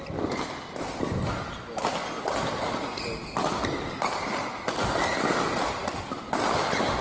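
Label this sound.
badminton racket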